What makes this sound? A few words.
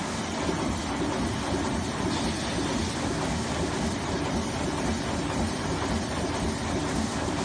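band saw cutter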